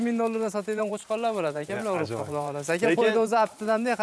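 A flock of fat-tailed sheep bleating, many wavering calls overlapping without a break.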